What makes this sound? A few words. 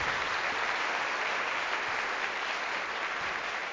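applause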